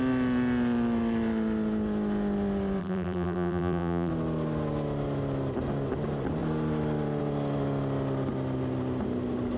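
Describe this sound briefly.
Kawasaki ZX-10R's inline-four engine through an SC-Project exhaust under way.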